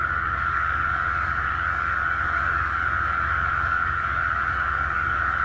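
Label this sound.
paramotor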